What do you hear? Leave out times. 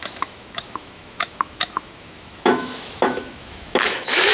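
Cordless drill/driver running in repeated short bursts, driving the cover screws into a truck's air relay valve.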